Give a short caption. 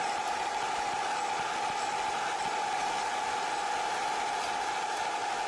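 Marching snare drum played solo with sticks: dense rolls and rapid rudiment patterns with a bright, ringing head tone.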